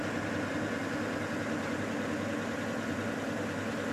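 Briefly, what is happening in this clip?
A vehicle engine idling, a steady unchanging hum.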